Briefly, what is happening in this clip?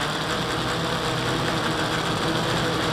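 Electric motors and propellers of a hobby quadcopter, heard from its onboard camera: a steady, loud hum under a rush of propeller wash.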